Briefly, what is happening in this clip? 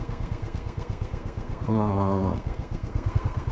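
Motorcycle engine running under way, its sound swelling and easing with the throttle.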